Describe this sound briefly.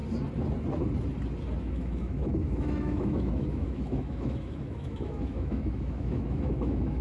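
Interior running noise of a former Tokyo Metro 6000 series electric train: a steady rumble of wheels on rail, with sharp clacks as the wheels cross rail joints and points, and a traction-motor hum that comes and goes.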